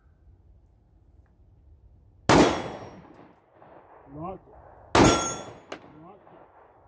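Two shots from a PSA Dagger 9mm compact pistol, the first about two seconds in and the second about two and a half seconds later, each followed by a short echoing decay.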